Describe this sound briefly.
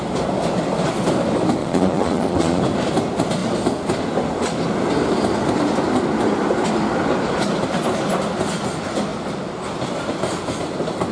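Freight train of container flatcars and tank cars rolling past close by, its wheels clattering steadily over rail joints.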